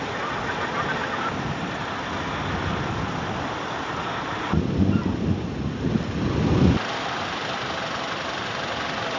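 Fire truck engine running steadily. From about four and a half to six and a half seconds in, a louder, uneven low rumble starts and stops abruptly.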